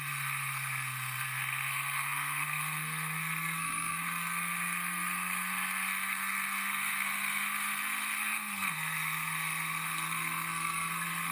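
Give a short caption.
Formula Vee race car's Volkswagen-based engine under hard throttle, heard from the cockpit with wind rush.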